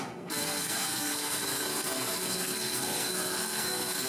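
Kitchen tap running onto gloved hands rinsing in a stainless steel sink: a steady hiss of water that starts about half a second in, after a short click.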